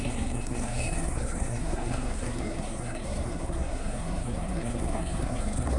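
Single-drum Sakai road roller's diesel engine running steadily as the roller travels over a dirt road bed, a low even rumble.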